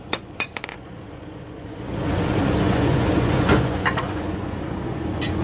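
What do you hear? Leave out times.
Forge blower motor humming steadily.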